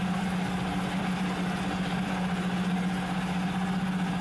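Yamaha F5 four-stroke outboard motor idling steadily, a constant even hum. It is being left running at idle to burn off the fuel in its carburetor, the new, not-yet-run-in engine kept off the throttle.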